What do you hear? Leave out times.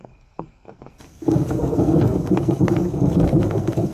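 Rain pattering and dripping close by in a thunderstorm, many small ticks and taps.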